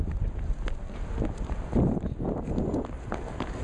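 Footsteps with heavy rumbling handling noise from a jostled handheld camera's microphone.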